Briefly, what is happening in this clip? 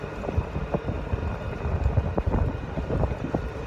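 Golf cart driving across an asphalt parking lot, heard from on board: a steady low rumble with wind buffeting the microphone and scattered knocks and rattles from the cart.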